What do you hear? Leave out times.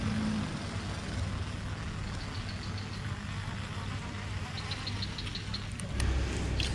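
A steady low hum like a motor running nearby, with three short bursts of rapid, high ticking.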